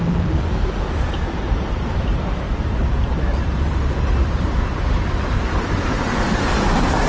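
Road traffic noise on a city street, a steady rumble of passing cars, with one vehicle passing close by and growing louder near the end.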